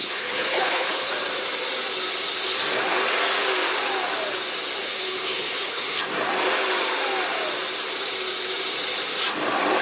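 Car engine idling and being revved repeatedly, each blip a quick rise in pitch that falls back to idle, about three to four times. This is the engine's baseline sound with the HHO hydrogen cell not switched on.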